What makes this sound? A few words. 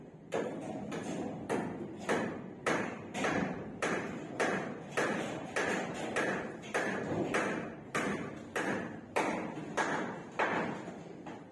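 drill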